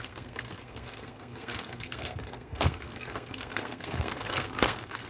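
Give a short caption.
Plastic courier mailer crinkling and rustling as it is torn open and handled by hand.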